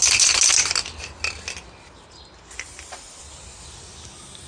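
Aerosol spray-paint can being shaken, its mixing ball rattling quickly for about a second, followed by a few faint clicks and then quiet.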